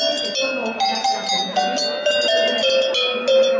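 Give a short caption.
A row of metal cowbells of graded sizes, hung from a wooden pole and struck rapidly by hand to play a tune. Each bell rings at its own pitch.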